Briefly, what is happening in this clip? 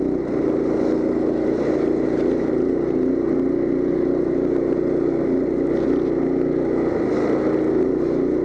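Coleman CT200U mini bike's small single-cylinder four-stroke engine running at a steady pitch under throttle as the bike rides over snow.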